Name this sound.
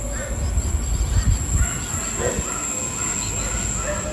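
electric train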